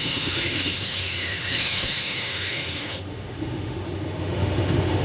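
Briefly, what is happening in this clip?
Bench grinder's abrasive wheel grinding a steel dagger blade made from an old file, a loud rough hiss of metal on the stone.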